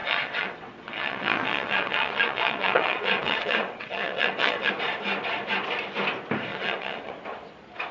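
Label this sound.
metal roof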